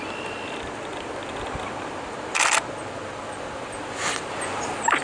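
A camera shutter firing a rapid burst of frames, a quarter-second run of clicks about two and a half seconds in, over faint outdoor background. A few separate sharp clicks follow near the end.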